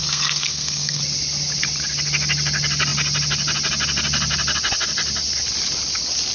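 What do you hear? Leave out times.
Steady high-pitched chorus of summer cicadas, with a dog panting and sniffing close by. A few sharp clicks come.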